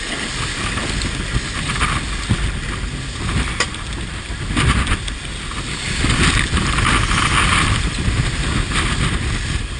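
Wind buffeting the microphone and water rushing past the hull of a J30 sailboat heeled over under sail, swelling and easing in gusts.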